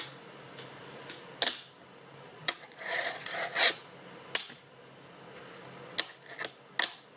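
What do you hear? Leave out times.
Fingerboard clacking and rolling on a wooden tabletop: many sharp taps and knocks of the board popping and landing, with stretches of its small wheels rolling across the wood in between.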